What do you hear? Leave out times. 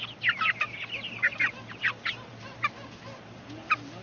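A flock of young chickens calling in many short, quick notes as they crowd around to be hand-fed.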